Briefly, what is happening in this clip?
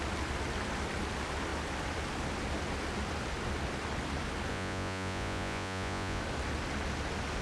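Steady rushing of flowing water, like a small waterfall or stream, with a few brief dips in level.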